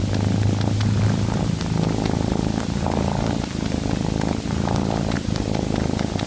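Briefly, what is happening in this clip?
Kitten purring steadily and faintly, close to the microphone, with small clicks now and then as she kneads and suckles at a fleecy dressing gown.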